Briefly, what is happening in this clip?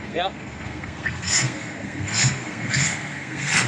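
Chevrolet 327 Turbo-Fire small-block V8, newly got running, revved by hand at the carburetor.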